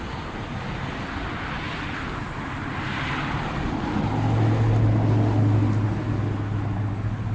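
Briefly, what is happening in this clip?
Passing road traffic.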